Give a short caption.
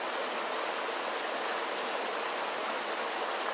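Small waterfall of the Caribou River: water pouring over stone ledges into a pool, a steady, even rushing splash.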